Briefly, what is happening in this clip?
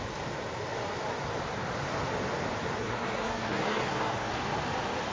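Steady rushing beach ambience, an even noise of wind and water at the shore, with no distinct events.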